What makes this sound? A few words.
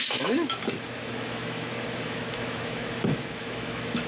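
hydraulic spreader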